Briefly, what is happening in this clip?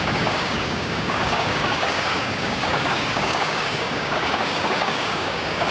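Long freight train of bogie wagons rolling steadily past, a loud continuous rumble and clatter of wheels on rail.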